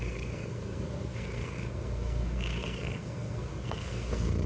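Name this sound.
cat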